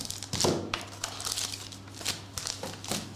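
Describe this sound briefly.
Hands opening a 2021 Encased football card box: cardboard sliding and scraping as the inner box comes out, and the foil pack wrapper crinkling and tearing as the cards are unwrapped, with scattered sharp taps and rustles.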